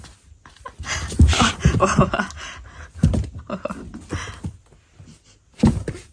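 Irregular bursts of rustling with soft thumps, separated by short silences.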